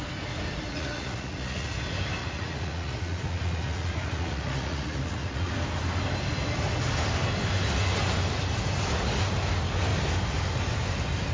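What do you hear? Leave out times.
Long CSX intermodal freight train rolling slowly past.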